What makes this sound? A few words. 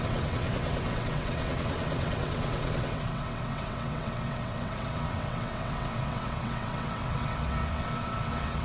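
air compressor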